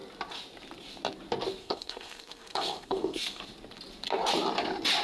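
Metal ladle stirring chunks of root crop in a metal cooking pot, with irregular clicks and scrapes against the pot.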